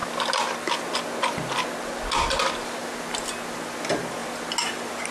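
Light clicks and taps of baking items being handled and set down on a cloth-covered table, a dozen or so scattered through, the sharpest about two and a half seconds in. A faint steady hum runs underneath.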